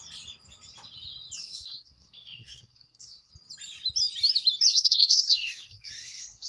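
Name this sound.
songbird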